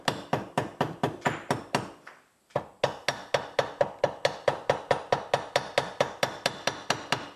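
A hammer tapping rapidly on gasket material held against a metal air compressor part, cutting the gasket out along the part's edge. The strikes come about five a second, with a short pause about two seconds in, then run on and stop shortly before the end.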